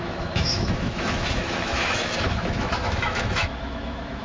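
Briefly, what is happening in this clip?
Wrecking-ball crane's engine running steadily, with three long stretches of louder rattling and clattering over it.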